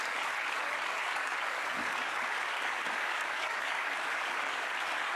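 A crowd applauding, with dense, steady clapping.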